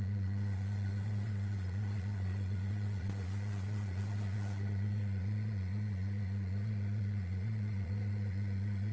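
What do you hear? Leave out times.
Fine sandpaper rubbing quietly around a boot's sole edge.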